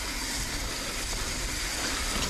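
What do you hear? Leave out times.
Mountain bike riding fast down a rough dirt trail: a steady rumble and clatter of tyres on dirt and rocks, with the chain and frame rattling.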